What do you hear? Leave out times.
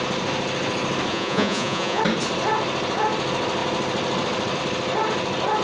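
Spit rotisserie turning a whole turkey over a wood fire: a steady mechanical running sound with short squeaks that recur in places, and a few sharp crackles from the burning wood.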